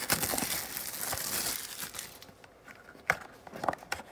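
Packaging crinkling and tearing as a 2020 Panini Prizm football blaster box is ripped open. The noise eases off about two seconds in, followed by a few sharp clicks.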